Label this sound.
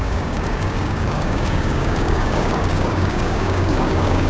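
rumble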